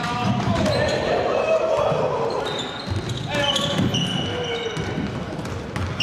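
Game sound from a basketball court: a ball bouncing on the hardwood floor, sneakers squeaking in short high chirps, and players' voices calling out.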